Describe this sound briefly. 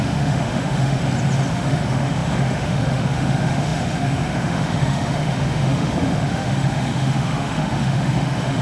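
Road traffic.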